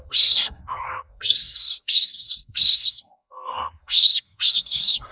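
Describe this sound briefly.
Young macaques screeching: a rapid series of about a dozen short, harsh, high-pitched calls with brief gaps, mixed with a few lower squeaks.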